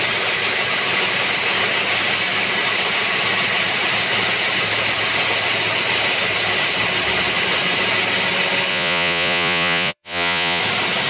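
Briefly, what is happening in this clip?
Steady, loud hissing noise of stone-yard machinery.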